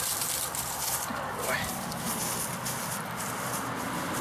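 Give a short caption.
Footsteps walking across lawn grass.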